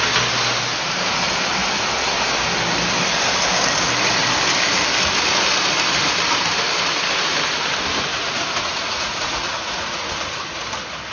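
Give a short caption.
Lionel toy trains running on three-rail tinplate track.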